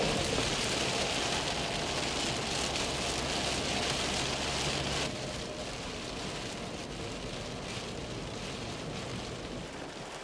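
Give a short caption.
Heavy rain pouring steadily.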